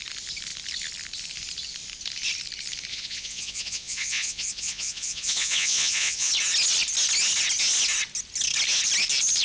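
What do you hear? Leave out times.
Recorded baby-swiftlet lure call of the 'suara inap' (roosting) kind, used to draw swiftlets to a nesting house.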